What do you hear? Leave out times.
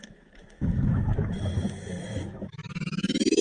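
Scuba diver breathing through a regulator, heard by an underwater camera.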